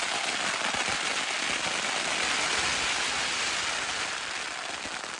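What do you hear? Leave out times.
A heap of red firecracker strings going off: a few separate bangs.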